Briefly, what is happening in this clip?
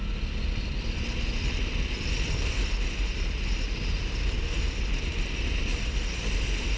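Riding motorcycle heard through its rider's camera microphone: heavy wind rumble on the mic over the engine running, its pitch rising and easing now and then with the throttle.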